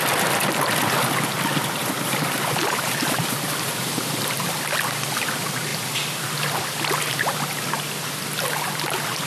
Lithuania - Near the lagoon
Recordist: Liviu Ispas
Description: On the lagoon walkway close to a restaurant on a sunny day. Water sounds, birds, bikes and people passing by. Recorded with ZOOM H2N Handy Recorder.